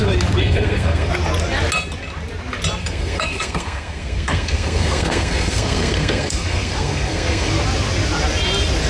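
Metal clicks and clinks of a racing seat harness being buckled and adjusted around a seated driver, several sharp clicks spread over a few seconds, over a low steady hum.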